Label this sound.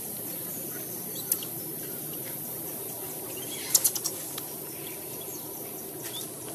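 outdoor ambience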